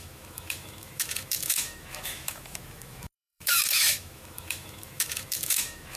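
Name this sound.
film camera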